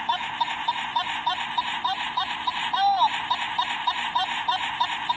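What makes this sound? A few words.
talking toy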